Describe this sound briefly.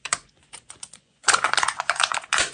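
Kinder Joy chocolate eggs being unwrapped by hand.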